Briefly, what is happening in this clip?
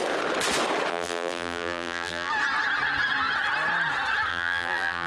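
A big flock of pink-footed geese calling overhead: a dense chorus of many overlapping high-pitched honks.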